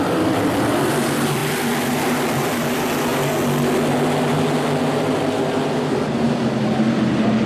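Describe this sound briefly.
Modified race cars' V8 engines running in a pack around the track, the pitch rising and falling as the cars speed up and slow.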